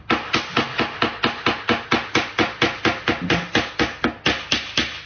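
Kitchen knife chopping peeled aloe vera gel on a plastic cutting board: a fast, even run of blade strikes, about four to five a second, that stops shortly before the end.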